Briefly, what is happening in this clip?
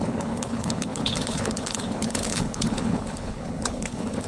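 Charcoal and split oak burning in the base of a drum smoker: irregular crackles and pops over a steady low rumble.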